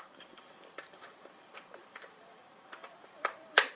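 Scattered light clicks and taps from handling a football helmet and mouth guard, with one sharper click near the end.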